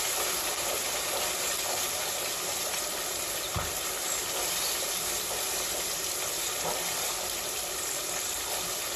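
Onion and curry-powder masala with a little water bubbling and sizzling in a nonstick pot while a wooden spatula stirs it, with one knock of the spatula against the pot a little under halfway through.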